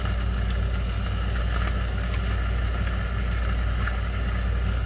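A steady low electrical hum at mains frequency, with a few faint ticks scattered through it.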